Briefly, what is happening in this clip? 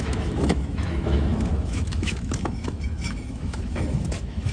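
A wide flat hoof-trimming blade shaving through a donkey's hoof horn against a wooden block: scraping cuts broken by irregular sharp cracks and clicks as slices of horn come away, over a low rumble.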